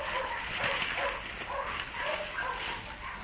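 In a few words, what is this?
dog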